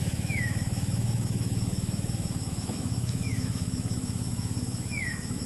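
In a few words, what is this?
vehicle engine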